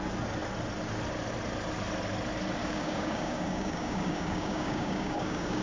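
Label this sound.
diesel engine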